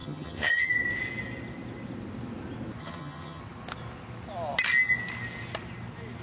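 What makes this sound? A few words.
baseball bat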